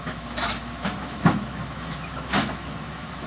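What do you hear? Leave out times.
Heavy diesel earth-moving machinery running steadily, with many irregular sharp metallic clanks and knocks.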